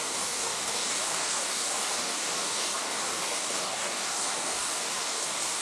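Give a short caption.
Waterfall: water falling and rushing in a steady, unbroken hiss, with a few faint clicks over it.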